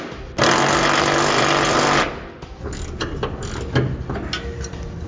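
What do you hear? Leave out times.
Cordless power driver spinning lock nuts up onto U-bolts under a truck.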